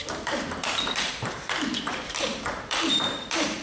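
Table tennis rally: the ball clicking off the rubber bats and the table in a quick, uneven rhythm, with short squeaks of players' shoes on the court floor.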